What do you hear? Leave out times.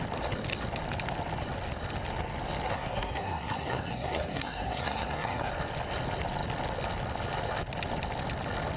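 Steady rushing wind noise on a bicycle's handlebar-mounted camera microphone while the road bike rolls along at speed, mostly a low, even roar with no breaks.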